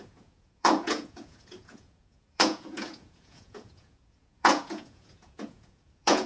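A plastic water bottle being flipped and thumping down on a wooden dresser top, four times about two seconds apart, each hit followed by a few smaller knocks.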